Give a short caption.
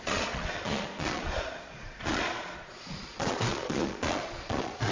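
Boxing gloves smacking into handheld focus mitts during pad work.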